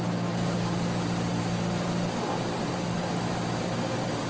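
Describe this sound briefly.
Cessna 172's piston engine and propeller droning steadily, heard inside the cockpit with the rush of airflow, on final approach to land.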